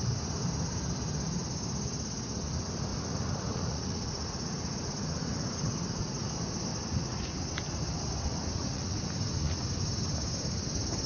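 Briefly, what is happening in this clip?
Steady high-pitched drone of an outdoor insect chorus.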